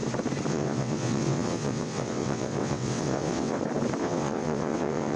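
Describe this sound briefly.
Steady low hum of a ship's machinery under a broad rushing noise.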